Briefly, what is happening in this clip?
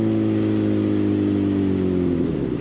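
Suzuki GSX-S1000's inline-four engine and exhaust under way, revs rising and falling as the bike is ridden. It opens with several quick rev swings.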